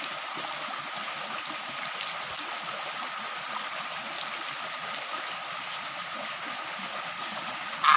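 Shallow rocky stream running steadily over stones, with a hand splashing in the water of a small pool. A brief, loud burst sounds shortly before the end.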